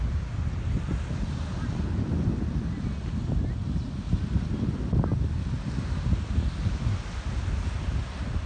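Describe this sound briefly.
Sea waves washing onto a shingle beach, under wind buffeting the microphone with a steady, gusting rumble.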